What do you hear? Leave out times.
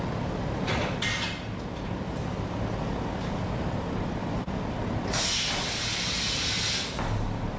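Tire changer mounting a tire on a rim, with a steady low machine hum and a few clicks and knocks.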